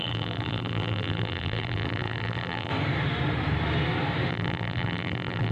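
Steady background traffic noise with a low hum and faint distant voices.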